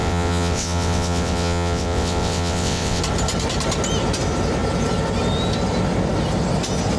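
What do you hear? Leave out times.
Diesel-electric locomotive GMU-15 No. 4819 idling, its engine running steadily, heard close up alongside the locomotive.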